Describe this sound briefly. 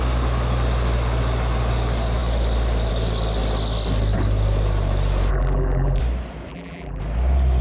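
Heavy diesel box trucks passing close through a sharp bend, engines running under load with tyre and road noise.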